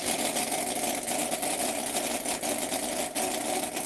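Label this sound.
model engine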